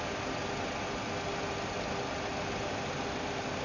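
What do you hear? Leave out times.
Steady simulated jet engine and airflow noise in a Boeing 737 full flight simulator cockpit, with a faint steady hum. Engine number 2 is shut down after a fire, so only engine number 1 is running as the aircraft climbs.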